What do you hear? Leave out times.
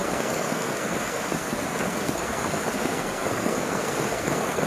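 Heavy rain pouring steadily onto a tiled roof and banana leaves.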